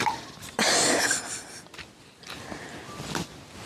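Wellington boots squelching in wet peat bog, with one loud squelch about a second in that fades over half a second, and a sharp click near the end.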